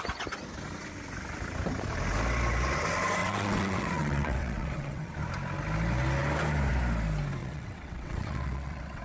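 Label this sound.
truck engine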